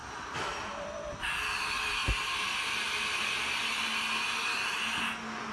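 Haas VF2 umbrella tool changer running a tool change cycle: a loud hiss of compressed air lasting about four seconds, with one sharp clunk partway through and a steady low hum. This cycle completes without the tool changer out-of-position fault.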